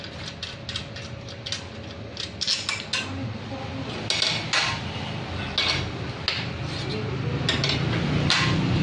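Metal clinks and knocks as the hub and collar on a printing machine's film-roll spindle are handled and tightened by hand, with a low rumble growing louder in the second half.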